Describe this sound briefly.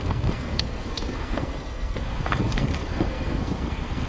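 Mountain bike rolling fast over dirt singletrack, with wind rushing over the action camera's microphone. Tyre noise and frequent knocks and clicks from the bike going over bumps ride on top.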